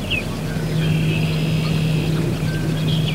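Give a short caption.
A flock of tree swallows calling, with repeated short chirps and twitters over a low steady hum.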